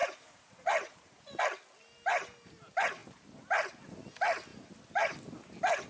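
Belgian Malinois barking steadily at a protection helper standing in a blind, a hold-and-bark: sharp, evenly spaced barks about every 0.7 seconds, nine in all.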